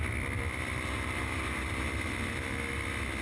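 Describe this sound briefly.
Honda XR 250 Tornado's single-cylinder four-stroke engine pulling hard under way on a dirt track, its pitch climbing and dropping several times as it shifts and accelerates, over heavy wind buffeting on the microphone.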